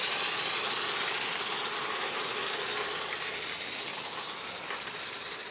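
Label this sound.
model steam locomotive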